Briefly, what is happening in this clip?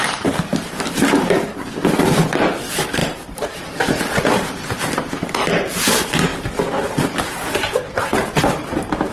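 Packaging being handled: tape on a cardboard shipping box cut along the seam, the cardboard flaps pulled open, and a plastic-wrapped box lifted out, with steady scraping, rustling and crinkling of cardboard and plastic.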